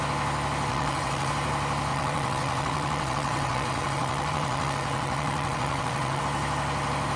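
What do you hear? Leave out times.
Truck engine running steadily, driving the hydraulic pump of an Effer 210 truck-mounted knuckle-boom crane as the boom raises and extends on its hydraulic extensions.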